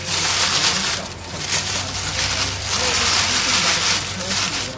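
White tissue paper rustling and crinkling as hands unfold it from around a gift, in long stretches with a short break about one and a half seconds in.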